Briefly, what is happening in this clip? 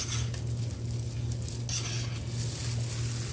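A butter knife scraping and clicking against a metal measuring cup and a stainless steel bowl as solid coconut oil is scooped out, in scattered short strokes over a steady low hum.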